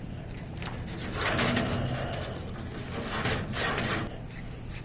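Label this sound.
pipe scrubbing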